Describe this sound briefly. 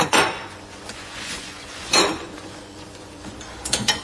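Cup and saucer and cutlery clinking and knocking on a table: a string of short clinks.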